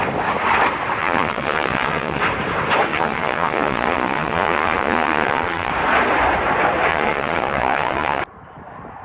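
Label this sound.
jet aircraft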